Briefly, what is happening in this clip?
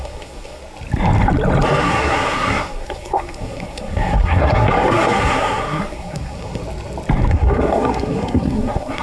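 Scuba regulator breathing heard underwater.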